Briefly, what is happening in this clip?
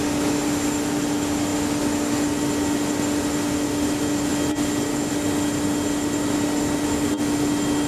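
Tyrolit Hydrostress SK-SD diamond wire saw running, its diamond wire cutting through a concrete silo wall. A steady machine whine at one constant pitch over a hiss, with no breaks.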